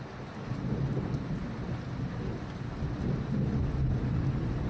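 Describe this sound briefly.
Steady rain falling on a wet street during a thunderstorm, with rolling thunder rumbling low several times, swelling and fading.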